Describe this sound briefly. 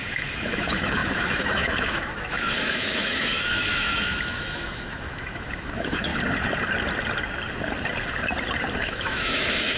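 A scuba diver breathing through an open-circuit regulator underwater.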